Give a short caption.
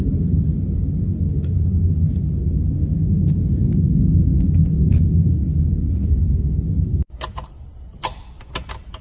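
Stretches of low rumbling noise, cut off abruptly at edits, alternate with quieter stretches of sharp metallic clicks as the needle and presser-foot area of a 1953 Singer sewing machine is handled. Crickets chirp steadily throughout.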